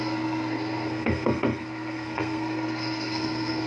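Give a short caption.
Cooking spatula tapped against the rim of a metal pot.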